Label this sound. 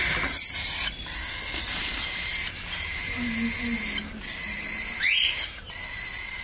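cockatiel chick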